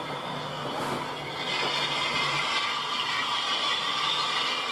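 Model train running on the layout's track, a steady mechanical rolling noise that gets louder about one and a half seconds in.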